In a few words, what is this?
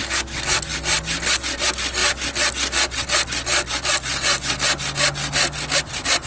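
handsaw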